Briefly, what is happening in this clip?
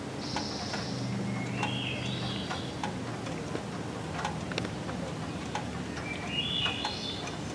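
Wild birdsong.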